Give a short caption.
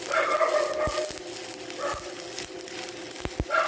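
Stick welding arc (shielded metal arc welding) crackling steadily with sharp pops.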